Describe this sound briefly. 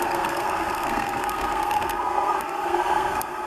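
Traxxas Slash Ultimate RC car's brushless electric motor and drivetrain whining steadily as it drives, the pitch bending up and down a little with throttle, over a rough running noise.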